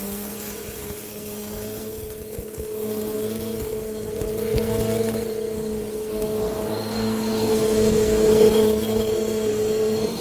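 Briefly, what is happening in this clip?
Bissell PowerForce upright vacuum cleaner running over carpet.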